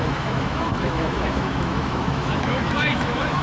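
A football being kicked twice, two sharp thuds about a second apart, the first the louder, over faint distant shouts from players on the pitch.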